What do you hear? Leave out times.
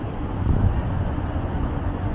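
City road traffic.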